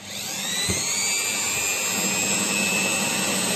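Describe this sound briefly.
Electric drill boring a pilot hole into a PVC window frame with a small twist bit.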